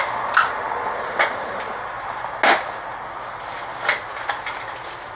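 Scattered clicks and knocks of small objects being handled while someone rummages through a bag, with one much louder knock about two and a half seconds in.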